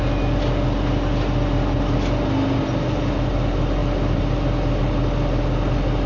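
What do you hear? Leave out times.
Jeep Grand Cherokee engine idling, a steady low hum.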